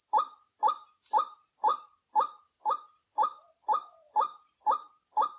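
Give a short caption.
White-breasted waterhen calling: a dense run of harsh, overlapping clucking calls.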